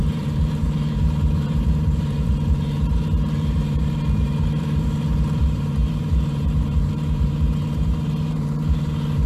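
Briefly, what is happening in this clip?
Engine and exhaust of a 1500-horsepower Chevrolet S10 street truck cruising at a steady speed, heard from inside the cab: an even drone that holds one pitch, with an uneven low rumble underneath.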